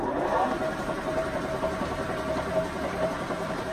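LeBlond Regal engine lathe's geared headstock running as the spindle and chuck turn, with a steady gear whine. There is a knock right at the start as the drive engages and the sound gets louder.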